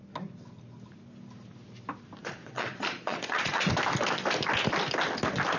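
Applause from a small group: a few scattered claps about two seconds in, then dense clapping from about three seconds on, after a quiet stretch of room tone.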